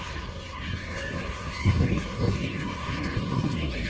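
Two control line combat model airplanes' small two-stroke glow engines running flat out: a high whine from more than one engine, its pitch wavering up and down as the planes circle and dive on their lines.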